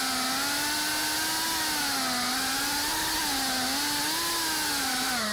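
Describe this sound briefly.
FPV quadcopter's electric motors and propellers whining, recorded from the drone itself; the pitch wavers constantly and drops sharply a few times as the throttle is chopped and picked up again, with a steady rush of air underneath.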